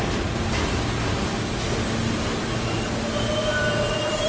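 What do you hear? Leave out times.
New York City subway train running on the tracks: a dense, steady rumble with irregular clicks from the wheels and a faint whine that falls slowly in pitch.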